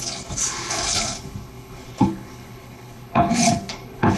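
Kitchen tap water running and shut off at the start, then three sharp clinks of kitchenware about two, three and a half and four seconds in, the middle one loudest.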